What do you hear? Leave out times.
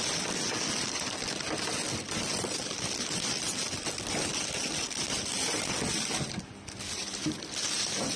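Plastic bag wrapping crinkling and rustling in irregular stretches as a packed fan motor housing is handled and unwrapped.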